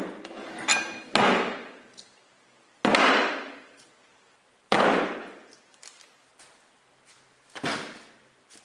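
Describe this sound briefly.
Heavy weights and a wooden box lifted off a clamped cutting-board glue-up and set down on a wooden bench.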